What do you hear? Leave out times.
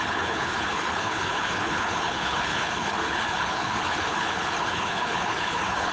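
Electric train running steadily along the track, heard from the front cab.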